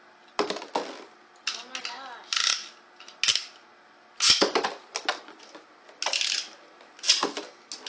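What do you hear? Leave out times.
Plastic clicking, rattling and ratcheting of Beyblade spinning tops and their ripcord launchers being handled and readied.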